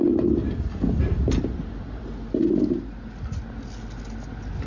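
Handfuls of peeled raw green mangoes dropped into a large aluminium pot, landing with dull thuds against the metal and each other: two loud ones, about a quarter second and two and a half seconds in, with a few lighter knocks between.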